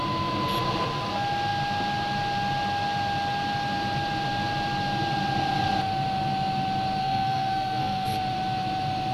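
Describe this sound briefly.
Steady airflow hiss inside a JS1 sailplane's cockpit, with the glider variometer's audio tone held continuously.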